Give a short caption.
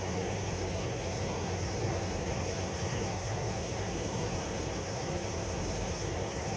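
Hawker Sea Fury T20's Bristol Centaurus radial engine running steadily in flight, heard from inside the cockpit as a constant loud drone mixed with a rushing hiss.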